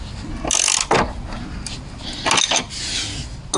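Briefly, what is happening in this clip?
Ratchet spanner turning a nut on a bolt.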